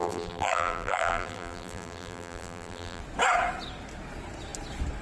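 A dog barking: three barks in quick succession at the start, then a single bark about three and a half seconds in.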